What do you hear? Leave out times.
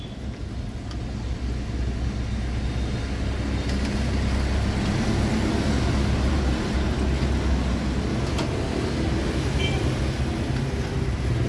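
Steady low rumble of street traffic, swelling and fading as vehicles pass, with a few sharp clicks of a metal ladle against a stainless-steel pot.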